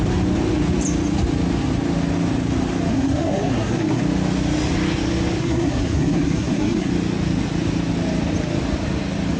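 Steady low mechanical hum, like a distant engine running, with two brief faint high chirps, one about a second in and one near the end.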